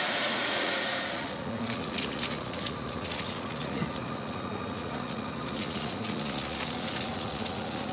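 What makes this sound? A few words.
train interior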